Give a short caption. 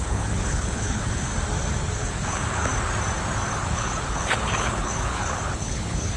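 Insects chirping, crickets by their sound.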